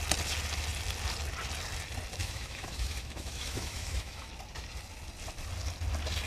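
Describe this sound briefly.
Spaghetti sauce with ground meat sizzling in a metal wok while a metal ladle stirs it, with a few sharp clicks of the ladle against the pan over a steady low rumble.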